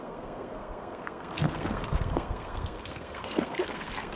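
Steady flow of a shallow river, then from about one and a half seconds in, choppy splashing as a hooked rainbow trout thrashes at the surface and is scooped into a landing net.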